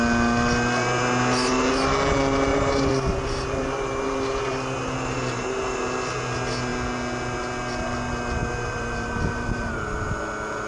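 Electric motor and propeller of a FlyZone Super Cub RC plane in flight, a steady whine whose pitch wavers briefly early on and drops a step about nine and a half seconds in as the throttle is eased back.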